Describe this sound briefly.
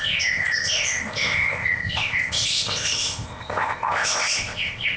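A small bird chirping over and over.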